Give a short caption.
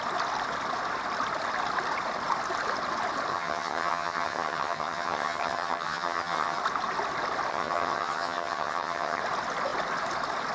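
Small creek water spilling through a gap between rocks and dropping into a shallow pool, a steady flow of splashing and babbling.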